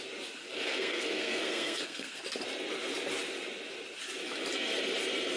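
Slow, heavy breathing through a rubber gas mask and its filter: long hissing breaths that swell and fade, with a few light rubbing sounds of a gloved hand on the mask.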